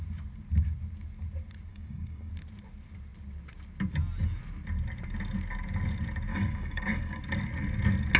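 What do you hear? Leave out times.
Sailboat under way under sail: a gusty, low rumble of wind and water.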